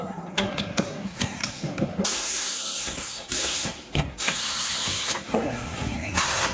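Pneumatic tyre-changing machine at work demounting a tyre from an alloy wheel: three bursts of air hissing, with metal clicks and clanks between them.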